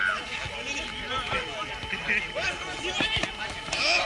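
Players' voices calling out across a football pitch, with a few sharp thuds of the ball being kicked a little past three seconds in.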